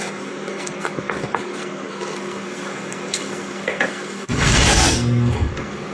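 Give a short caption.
Heavy right-angle electric drill boring a large bit into the steel crankshaft of a Wisconsin VH4D engine through a guide.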